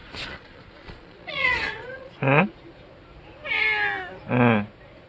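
Orange tabby cat meowing in two rounds. Each round is a drawn-out, wavering meow followed by a short, louder call that drops in pitch.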